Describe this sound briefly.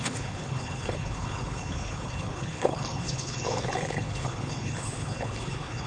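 Outdoor ambience: a steady low rumble under a steady high-pitched drone. A few short rising chirps come through.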